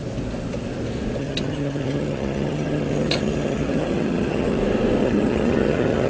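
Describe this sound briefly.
Car engine and road rumble heard from inside the cabin while driving.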